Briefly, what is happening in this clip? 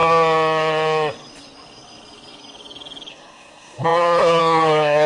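Sheep bleating again and again.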